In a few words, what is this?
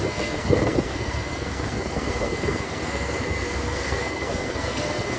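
concrete pump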